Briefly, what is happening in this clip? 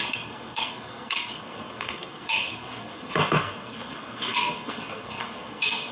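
Kitchen clatter: dishes and utensils clinking and knocking in a string of separate strikes, some of them ringing briefly.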